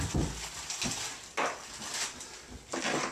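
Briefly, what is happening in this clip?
Hand tools clinking and clattering in an open tool case as a small child rummages through it: irregular metal knocks and clicks.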